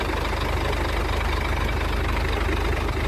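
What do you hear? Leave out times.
Scania R truck's diesel engine idling steadily, heard from beneath the chassis.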